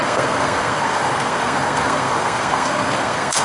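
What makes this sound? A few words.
clicks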